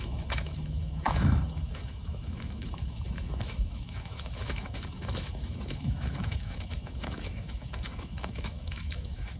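Goats' hooves clicking and scuffing on dry, hard dirt as they move about and play, with one sharper knock just over half a second in.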